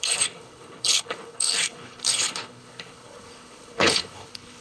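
Socket ratchet wrench clicking in four short runs while bolts are turned into a UTV's metal skid plate, followed by a sharp knock about four seconds in.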